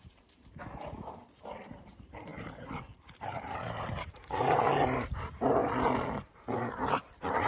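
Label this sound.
dog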